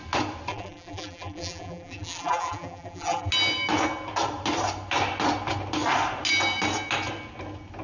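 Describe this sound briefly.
Perforated steel spoon scraping and clanking against a metal kadhai while stirring a thick spice paste.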